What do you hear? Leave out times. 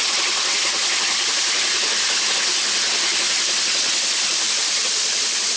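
ČSD class 477.0 steam tank locomotive 477.043 passing close with its cylinder drain cocks open, giving a loud, steady hiss of escaping steam.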